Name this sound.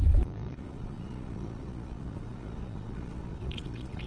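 cat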